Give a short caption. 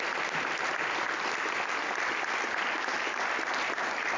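Audience applauding, a long steady round of clapping.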